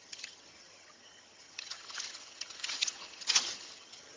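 A proboscis monkey feeding on young leaves: leaves rustling and crackling, with scattered sharp snaps of twig and leaf, the loudest a little past halfway.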